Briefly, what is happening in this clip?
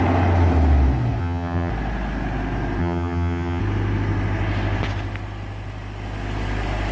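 JLG 600A articulating boom lift's engine running while the machine drives.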